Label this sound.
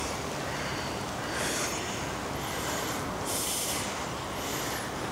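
breathing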